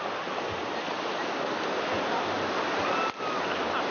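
Surf washing up on a sandy beach, a steady rush of waves that grows a little louder toward the end, with faint voices in the distance.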